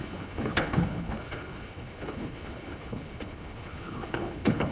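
A few faint clicks and taps with light rustling as hands work the loose headliner cloth and its fittings overhead. The clicks come in small clusters about a second in and again near the end.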